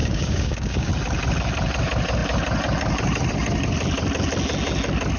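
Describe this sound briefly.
Fishing boat's engine running steadily at low speed, with a fast, even beat.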